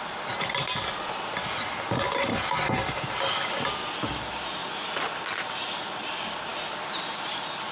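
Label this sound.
pouring water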